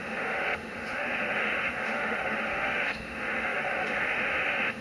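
Yaesu FT-857D transceiver on 40-metre LSB hissing with band noise through its speaker, a steady rush cut off above and below the voice band, dipping briefly three times. It is the magnetic loop's received noise as the loop's tuning capacitor is rolled for maximum receive.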